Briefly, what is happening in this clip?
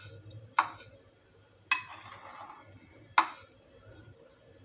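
A hand rolls a potato ball in breadcrumbs on a ceramic plate.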